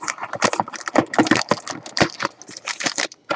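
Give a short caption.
Hands opening and handling a cardboard trading card box: a quick, irregular run of clicks, scrapes and rustles.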